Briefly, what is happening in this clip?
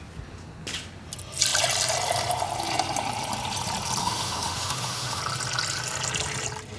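A few small knocks.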